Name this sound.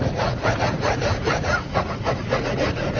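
paintbrush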